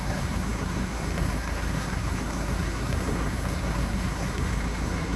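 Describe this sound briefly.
Heavy truck's diesel engine idling steadily with a low, even throb.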